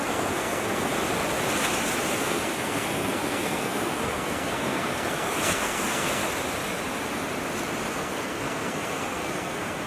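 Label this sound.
surf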